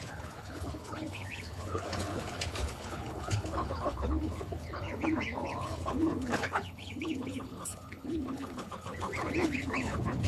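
Backyard poultry calling: soft, arched low calls repeat about once a second from about halfway through, mixed with short high peeping chirps from the young birds.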